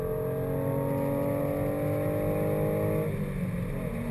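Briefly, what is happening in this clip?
Car engine heard from inside the cabin under hard acceleration, its pitch climbing steadily.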